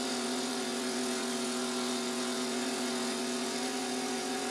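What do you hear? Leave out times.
Honda EU2000i inverter generator running at a steady engine speed.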